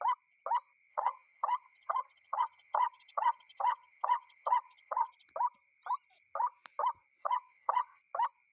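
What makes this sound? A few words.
bird call playback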